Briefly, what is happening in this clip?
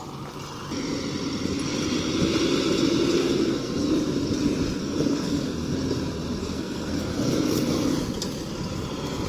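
4WD ute engine working hard as it crawls up a steep, rocky, rutted hill, the engine note swelling and easing several times under load.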